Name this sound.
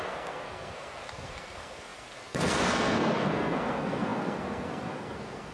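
firework shell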